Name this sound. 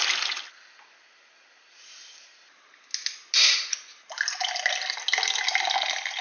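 soda can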